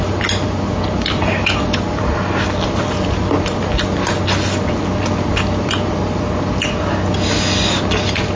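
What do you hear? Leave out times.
Close-miked chewing of stir-fried braised pig head meat: irregular sharp mouth clicks and smacks as the meat and cartilage are chewed, with a steady low hum underneath.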